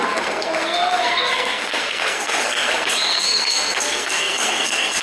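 A congregation clapping and applauding, with a few voices calling out over the clapping.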